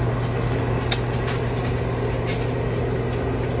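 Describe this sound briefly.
A few faint crisp clicks of a crispy-crusted soft pretzel being bitten and chewed, over a steady low hum.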